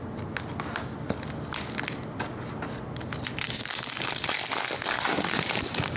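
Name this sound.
plastic wrapper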